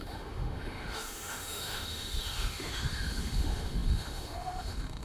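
Spinning reel's drag giving line to a large hooked golden trevally on its run, a thin steady high whine, over low, uneven rumble on the microphone.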